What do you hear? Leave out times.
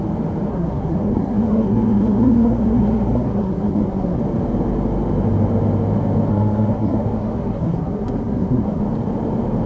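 Car driving along a road, heard from inside the cabin: a steady low rumble of engine and tyres as the car speeds up, its engine note shifting in steps.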